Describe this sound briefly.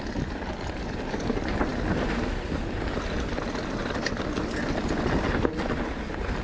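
Mountain bike riding down a dirt trail, heard from a camera mounted on the rider or bike: wind buffeting the microphone and tyres rolling over dirt and rocks, with frequent short knocks and rattles from the bike over rough ground.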